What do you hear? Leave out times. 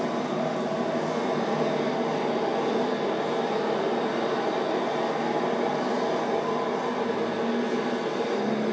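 Steady, unbroken rumbling noise with a constant hum running through it, like a vehicle or traffic running.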